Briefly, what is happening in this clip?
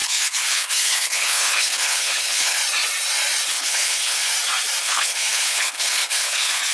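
Numatic Henry canister vacuum cleaner running, its suction making a steady loud hiss as the nozzle is worked over the car's interior trim, with rubbing and scraping that come and go.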